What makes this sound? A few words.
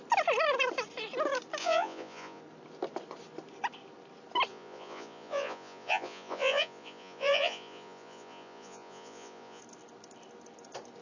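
cat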